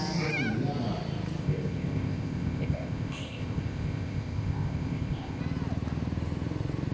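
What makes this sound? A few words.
engine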